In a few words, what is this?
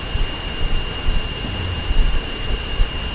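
background noise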